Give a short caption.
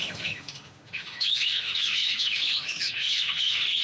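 A flock of budgerigars chattering and chirping continuously, many birds calling over one another.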